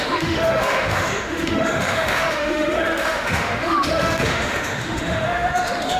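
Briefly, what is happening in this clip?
Basketball bouncing on a hardwood gym floor during live play, with many short impacts, against a steady background of spectators' and players' voices echoing in a large gymnasium.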